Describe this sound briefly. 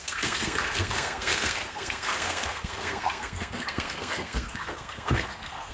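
Eggs being cracked and beaten in a bowl: many irregular taps and clinks, with water splashing.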